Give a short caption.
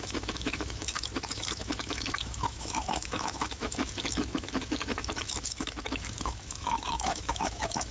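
Close-miked chewing of chalk, some pieces coated in a wet paste: a dense, continuous stream of crunching and crackling bites.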